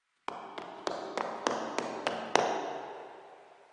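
A run of eight sharp taps, about three a second, the last one the loudest, each ringing on and the whole fading away over the following second.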